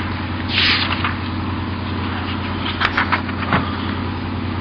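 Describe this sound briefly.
Steady low hum with hiss from the recording and a few faint rustles.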